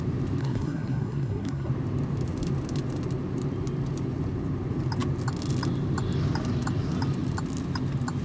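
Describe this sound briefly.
Car driving, heard from inside the cabin: steady engine and road rumble.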